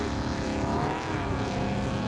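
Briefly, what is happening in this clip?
Formula Offroad car's engine revving hard as it climbs a steep gravel slope, its pitch swinging up and down again and again as the wheels spin and bite.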